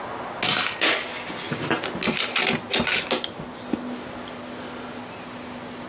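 A string of sharp metallic clicks and clacks from an FX Crown PCP air rifle being handled and cocked: two loud ones about half a second apart near the start, then a quicker cluster over about a second and a half.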